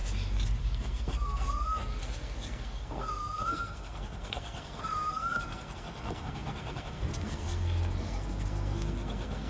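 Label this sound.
pencil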